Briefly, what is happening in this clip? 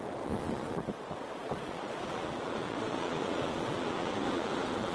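Ocean waves breaking and washing, a steady rushing noise, with wind buffeting the microphone in a few short gusts.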